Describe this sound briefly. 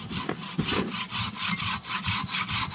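A hand saw cutting through a piece of firewood in quick, even strokes.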